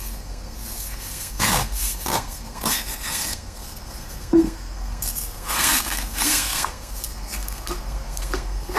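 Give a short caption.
Hands opening a baton's black box and handling the nylon holster inside: a few bursts of rubbing and scraping as the lid slides off and the pouch is pulled out.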